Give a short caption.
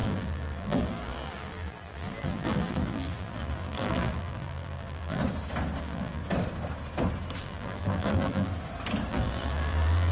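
Front-loading garbage truck with a Curotto-Can cart arm working a row of carts: the diesel engine runs underneath while carts and lids bang and thump again and again as they are grabbed and dumped.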